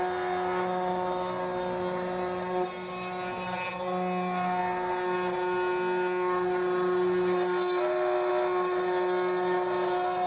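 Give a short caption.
500 W CNC router spindle with a 3 mm end mill running at a steady high whine as it cuts through a coconut half shell in its fibrous husk. The tone wavers briefly a few times as the load on the cutter changes.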